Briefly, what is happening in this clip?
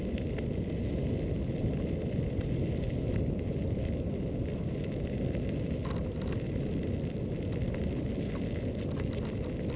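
Riding noise on a Xiaomi M365 electric scooter: a steady low rush of wind on the microphone and tyres rolling on pavement.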